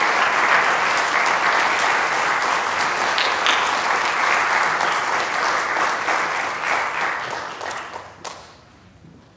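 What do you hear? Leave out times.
Audience applauding after a piano piece.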